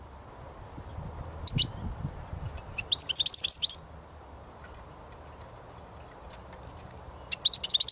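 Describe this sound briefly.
European goldfinch singing.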